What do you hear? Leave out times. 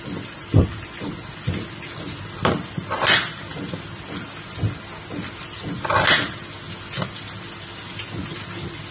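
Kitchen knife chopping raw potatoes on a plastic cutting board.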